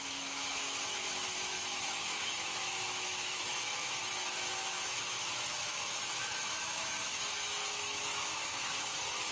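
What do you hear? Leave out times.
Band sawmill running steadily, its blade sawing lengthwise through a large dry teak log.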